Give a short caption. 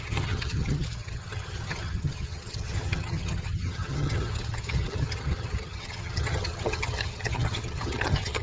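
Bicycle rolling along a gravel trail: a steady low rumble with faint scattered crunches and clicks from the tyres on the gravel.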